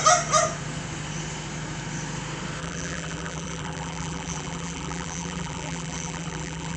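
A dog barks four times in quick succession about half a second in, over the steady low drone of a backhoe's engine running.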